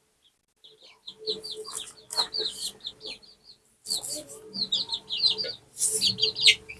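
Chickens peeping in quick runs of short, high, downward-sliding chirps. Brief scratchy noises come in between as the skin is stripped from a water lily stem by hand.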